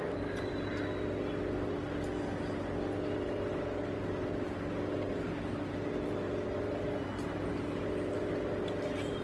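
A motor running steadily at one constant pitch, with a few faint ticks over it.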